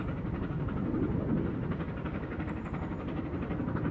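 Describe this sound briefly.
Vale of Rheidol 2-6-2T narrow-gauge steam tank locomotive working a train of coaches, its exhaust beats going steadily, with the coaches rolling along behind.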